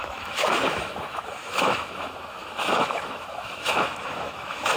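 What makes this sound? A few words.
water splash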